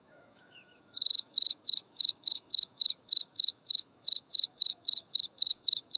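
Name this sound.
insect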